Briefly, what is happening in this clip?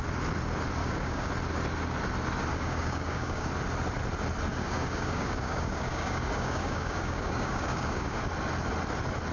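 Yamaha XT 660Z Ténéré's single-cylinder four-stroke engine running at a steady highway cruise, a constant low drone mixed with the rush of wind and road noise over an on-bike camera microphone.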